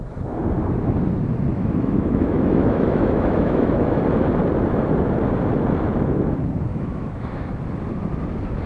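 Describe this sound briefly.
Airflow from the paraglider's flight rushing over the action camera's microphone.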